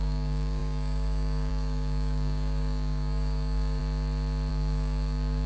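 Steady electrical mains hum: a low buzz with many evenly spaced overtones, picked up in the recording. Above it a thin, high, steady whine, which slides up at the very start and then holds.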